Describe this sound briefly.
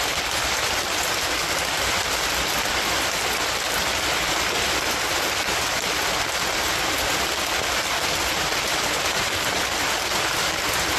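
Steady rain falling, an even hiss with scattered sharp ticks of single drops striking a surface.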